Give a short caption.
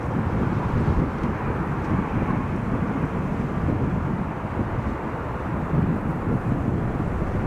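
Boeing 747 freighter's four jet engines climbing out after take-off, heard from the ground as a continuous deep, rough rumble that wavers slightly in loudness.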